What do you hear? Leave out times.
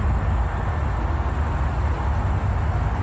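Steady low rumble of background noise with a thin, faint high whine running through it.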